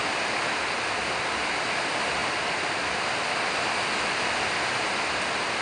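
Steady, even hiss of background noise that does not change, with no distinct eating sounds standing out.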